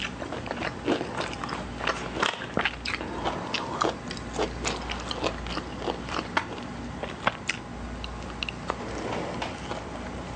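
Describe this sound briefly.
Close-miked chewing and biting of a McDonald's Big Mac.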